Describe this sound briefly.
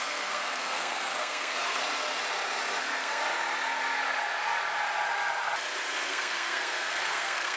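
Corded electric metal-cutting power tool running steadily as it cuts a sheet-metal body panel.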